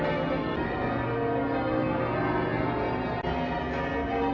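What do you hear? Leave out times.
Church bells of St Paul's Cathedral ringing on and on, several bell tones overlapping continuously.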